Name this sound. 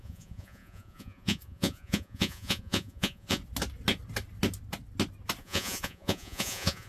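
cooking utensils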